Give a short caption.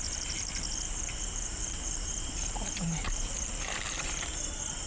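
Crickets trilling steadily, a high even chorus of night insects.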